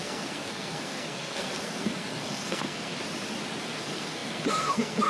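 Steady outdoor forest hiss with a few light footstep clicks of flip-flops on wooden steps; near the end a few short, high, rising-and-falling sounds stand out.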